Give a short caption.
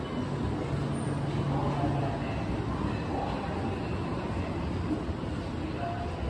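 Railway platform ambience beside an electric limited-express train, with a steady rumble and hum and faint voices in the background.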